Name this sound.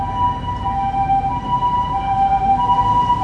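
ambulance siren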